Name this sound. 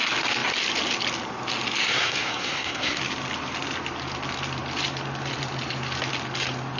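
plastic packaging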